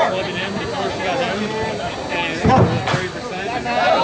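Background talk and chatter from players and onlookers at a softball game, with one sharp crack about three seconds in, fitting a slowpitch bat hitting the ball.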